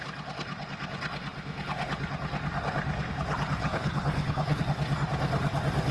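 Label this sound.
diesel train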